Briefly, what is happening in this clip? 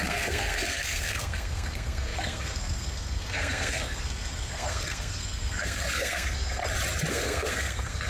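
Lake water sloshing and splashing in several bursts as a man wades chest-deep through it.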